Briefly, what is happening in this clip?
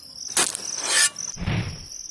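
Small birds chirping in short, fast high trills over a steady high insect buzz. Scattered sharp clicks and a couple of low knocks come from a metal knife scraping and tapping in a small clay pot of gravel and cement.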